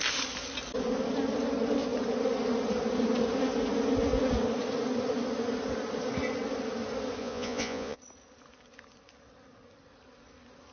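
Honeybees buzzing close around the mouth of their dug-open underground nest: a steady low hum from bees called fierce at this nest. The hum cuts off suddenly about seven and a half seconds in.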